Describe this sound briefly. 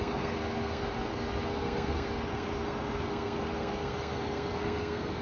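A JCB 3CX backhoe loader's four-cylinder diesel engine running steadily while the machine works its backhoe and moves across the dirt, with a steady whine over the engine note.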